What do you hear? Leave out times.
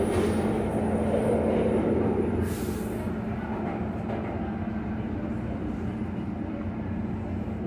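Interior of a SEPTA subway-surface trolley (Kawasaki light rail car) running through the tunnel: steady wheel-on-rail rumble with a constant low motor hum.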